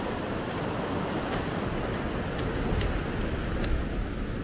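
Surf breaking on a beach with wind rumbling on the microphone, a steady wash of noise, with a few faint clicks.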